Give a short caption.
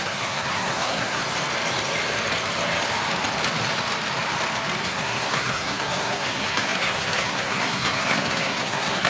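Vintage Märklin HO model train, an electric locomotive hauling tinplate coaches, running on metal track with a steady rolling noise.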